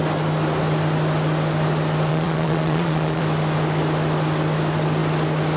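Coffee dry-mill machinery running: a steady low hum over an even rushing noise, unbroken throughout.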